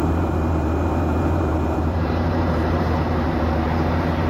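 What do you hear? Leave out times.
Boeing 737 jet engines and airflow heard inside the passenger cabin in flight: a loud, steady, low drone.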